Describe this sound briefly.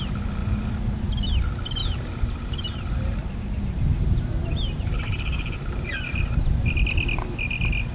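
Bird calls: a run of short, sharp notes, each sliding downward in pitch.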